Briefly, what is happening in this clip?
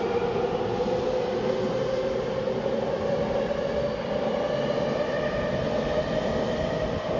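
Tokyo Waterfront Area Rapid Transit 70-000 series electric train accelerating away from an underground platform: the traction motors whine in a tone that rises steadily in pitch, over the running noise of the wheels on the rails.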